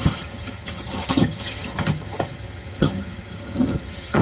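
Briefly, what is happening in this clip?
Scattered knocks and clicks of hands handling the plastic HVAC air box housing.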